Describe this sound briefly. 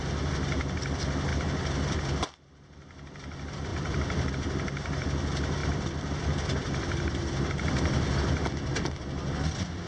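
Studebaker M29C Weasel's six-cylinder engine running, heard from on board the open vehicle.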